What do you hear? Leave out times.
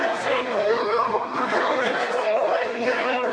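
A crowd of people shouting and talking over each other in an excited reaction to a rap battle punchline, many voices overlapping without pause.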